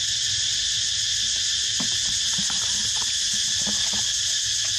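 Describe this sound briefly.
Steady, loud insect chorus droning on several high pitches in a forest.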